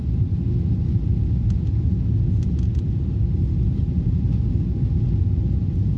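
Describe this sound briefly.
Steady loud rumble of a Boeing 777-300's jet engines and airflow heard inside the passenger cabin during the climb after takeoff, with a faint steady whine above it.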